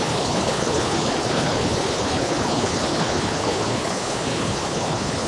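Jōren Falls, a 25-metre waterfall, pouring steadily into its plunge pool: an even, unbroken rush of falling water.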